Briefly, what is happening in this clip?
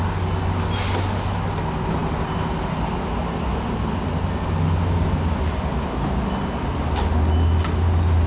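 Car running while its power convertible soft top folds back: a steady mechanical hum with a low rumble that swells and eases, and a few sharp clicks.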